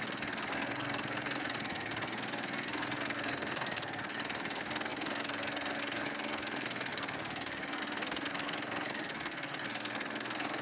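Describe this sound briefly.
Engine of a small wooden river boat running steadily while the boat is under way: a constant drone that holds the same level throughout.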